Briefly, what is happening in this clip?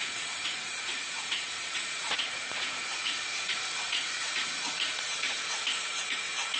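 Bucket milking machine running.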